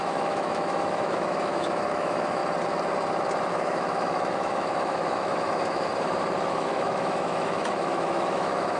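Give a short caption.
John Deere 6430 tractor running under load while driving a Shelbourne Reynolds PowerSpread side-discharge muck spreader, whose rotor throws muck out the side: a steady mix of engine and machinery noise.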